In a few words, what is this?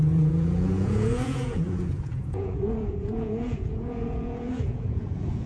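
car engine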